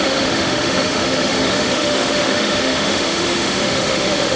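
An engine idling steadily, with a constant hum.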